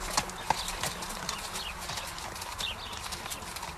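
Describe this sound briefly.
Horses' hooves clip-clopping: many irregular hoofbeats from horses walking and being ridden.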